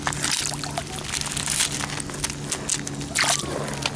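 Small waves lapping over a pebble beach at the water's edge, a run of short irregular splashy hisses, over a faint steady low hum.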